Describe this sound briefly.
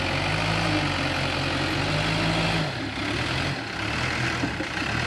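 Diesel engines of a Bobcat backhoe loader and a Mahindra DI tractor running close by, the engine speed rising and falling as the backhoe digs and loads soil into the trolley.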